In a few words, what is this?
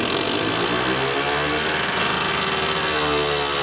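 scooter engine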